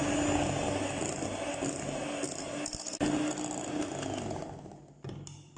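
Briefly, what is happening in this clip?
Electric hand mixer beating buttercream in a bowl.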